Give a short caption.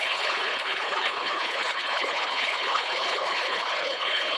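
Sand rail driving across dunes: its engine running steadily under continuous mechanical rattling.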